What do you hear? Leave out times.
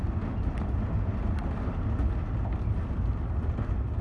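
A car driving on rain-wet roads, heard from inside the cabin: a steady low rumble of engine and road.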